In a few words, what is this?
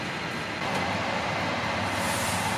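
train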